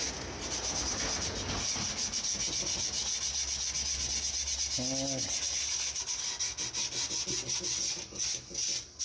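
Quick back-and-forth hand rubbing strokes on a part, several a second, like sanding or scrubbing; the strokes space out and stop near the end.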